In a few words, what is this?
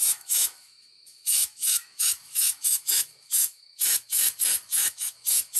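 spray can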